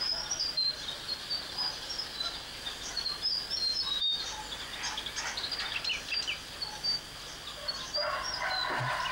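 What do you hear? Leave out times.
Small birds chirping and twittering in quick, high calls, scattered throughout.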